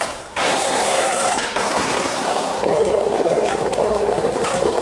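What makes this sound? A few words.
skateboard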